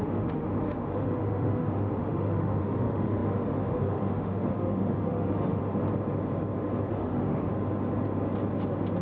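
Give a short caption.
Running noise of the GoldenPass Panoramic electric train heard from the seats at the front of the carriage.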